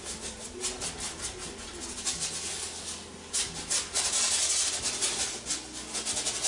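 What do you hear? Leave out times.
Paintbrush scrubbing watered acrylic paint onto a stretched canvas in quick back-and-forth strokes, a dry rubbing scratch.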